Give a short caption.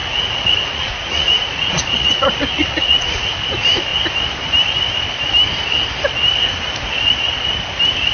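Log campfire burning with faint crackles and occasional pops, behind a steady high-pitched pulsing trill.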